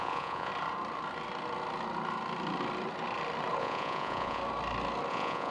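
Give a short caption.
Oreck Orbiter orbital floor machine running with a steady motor hum as its bonnet pad scrubs carpet.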